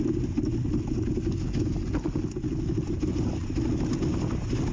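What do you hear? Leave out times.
Steady low rumble of wind buffeting a GoPro action camera's microphone as a mountain bike rolls at speed, mixed with its tyres running over a leaf-covered dirt trail.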